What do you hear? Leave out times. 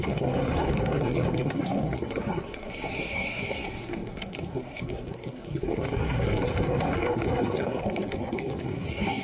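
Scuba diver breathing through a regulator underwater: a short hiss on each inhalation.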